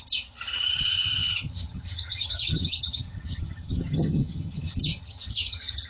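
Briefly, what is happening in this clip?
Aviary songbirds chirping and calling in quick short notes.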